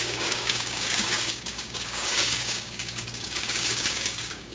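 Thin plastic packaging and strips of small zip bags of diamond-painting drills crinkling as they are handled, in irregular uneven bursts.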